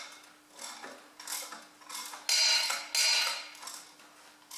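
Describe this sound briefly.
Hand ratchet spanner clicking in runs of quick clicks as bolts are wound out.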